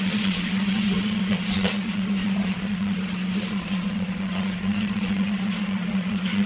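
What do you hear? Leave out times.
A steady low hum on a single unchanging tone, over a faint background hiss with a few faint clicks.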